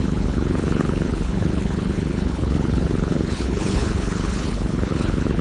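Calico cat purring steadily as a hand scratches its head and cheek: the purr of a contented cat being petted.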